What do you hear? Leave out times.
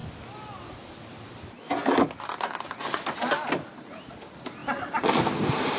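Shouting voices.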